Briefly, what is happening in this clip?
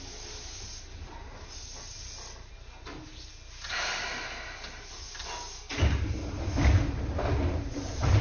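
Seibu 2000 series electric commuter train, seemingly standing still.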